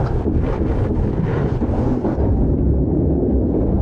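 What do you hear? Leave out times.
Kintetsu 8810-series field-chopper electric train heard from on board while running, with a steady, loud rumble of wheels on rail and a few short clicks.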